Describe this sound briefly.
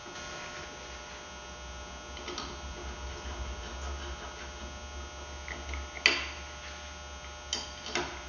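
Scattered clinks and knocks from handling a new snowplow hydraulic pump and a wrench as the pump is set in place.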